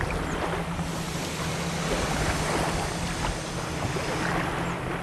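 Wind buffeting an outdoor microphone, a steady rough rush, with a low steady hum underneath.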